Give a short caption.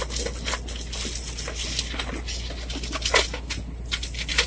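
Boiled crawfish, corn and potatoes pouring out of a perforated metal boil basket into a plastic tub.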